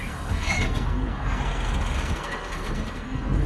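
Cabin noise of a Daewoo NEW BS090 city bus under way, heard from the front of the bus: its compressed-natural-gas engine running with a steady low road rumble, growing louder for a moment near the end.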